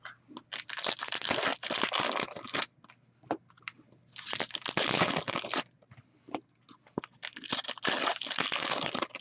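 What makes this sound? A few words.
card packaging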